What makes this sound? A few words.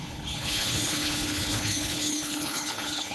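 electric drill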